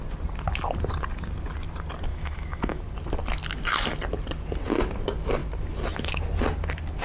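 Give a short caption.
Close-miked crunching and chewing of crispy food, with many sharp bites throughout.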